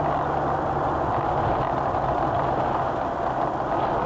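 A car's engine running with tyre and road noise on a wet road, heard from inside the cabin through a dashcam; a steady drone with a low hum.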